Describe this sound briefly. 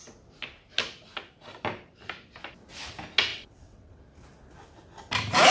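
Plywood strips clicking, knocking and sliding against each other as they are handled on a workbench.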